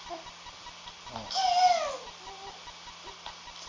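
A toddler's short high-pitched squeal that glides down in pitch about one and a half seconds in, with softer little babbling sounds around it, over a steady low buzzing hum.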